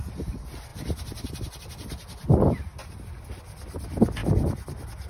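Wind buffeting a phone microphone outdoors: a crackling low rumble throughout, with two louder gusts about two and a half and four and a half seconds in.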